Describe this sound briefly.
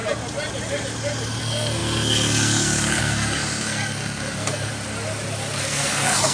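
Street traffic.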